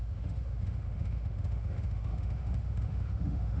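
Harley-Davidson Electra Glide Standard's Milwaukee-Eight V-twin engine running steadily at low riding speed, a deep continuous rumble.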